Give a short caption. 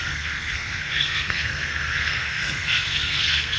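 Birds calling and chattering together in a dense, uneven chorus, over a low steady rumble.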